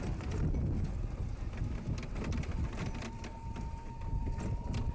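Small open two-seat work cart on the move: a low rumble of wind and driving noise on the microphone, with rattling clicks from the cart. A thin steady whine comes in about three seconds in and holds.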